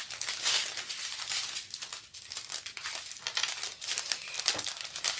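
Small plastic packets of diamond-painting drills crinkling as they are handled, a run of quick, irregular rustles.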